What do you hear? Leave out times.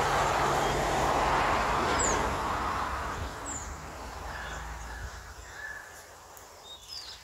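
Outdoor background: a few short, high bird chirps scattered throughout.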